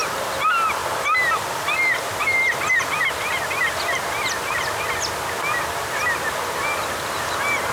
Soundscapes > Nature
Birds on the coast 1
birds, gull, field-recording, bird, waves, coast, nature